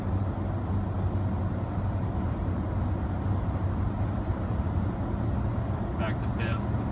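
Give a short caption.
Steady in-cab drone of a Toyota Tacoma's 3.5-litre V6 with tyre and road noise at highway speed.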